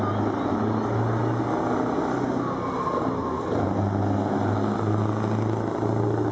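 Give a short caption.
Scania V8 truck engines passing one after another, among them a 164 with its 16-litre V8 and a 143H 450 with its 14-litre V8, with a deep exhaust note. The engine note climbs and drops several times as the trucks pull through the gears.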